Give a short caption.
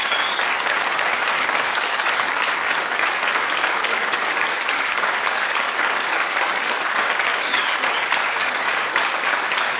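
Audience applauding steadily, with a few brief high tones riding over the clapping.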